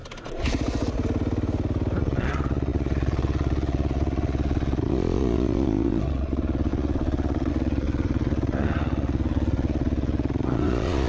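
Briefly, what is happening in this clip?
Dirt bike engine idling, with the throttle revved up and down several times.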